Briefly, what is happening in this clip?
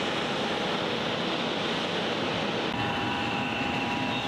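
Boeing 737-800's CFM56-7B turbofan jet engines running as the airliner taxis, a steady loud jet rush.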